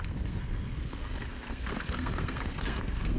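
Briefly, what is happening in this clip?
Mountain bike riding over a rocky, gravelly trail: tyres crunching and the bike rattling, with many small clicks and knocks, under a steady rumble of wind buffeting the microphone.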